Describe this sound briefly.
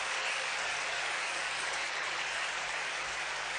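A large congregation applauding together, a steady rain-like wash of many hands clapping as a call to give a hand of praise is answered.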